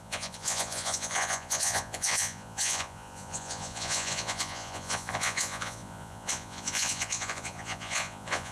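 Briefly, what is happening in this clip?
Hard plastic toy playset being handled: a run of irregular clicks and clatters as its hinged panels are flipped and snapped into place.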